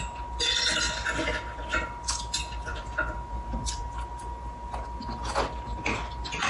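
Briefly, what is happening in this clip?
Soft, scattered clicks and short scrapes of a metal fork against a shell-shaped plate as fried butterfly shrimp are cut and picked at, with chewing in between. A faint steady high tone runs underneath.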